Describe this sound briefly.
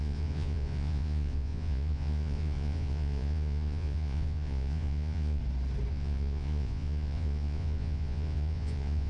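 Vehicle engine running steadily, heard from inside the cab while driving slowly along a rough dirt field track.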